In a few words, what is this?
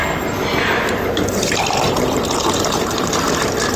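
juice dispenser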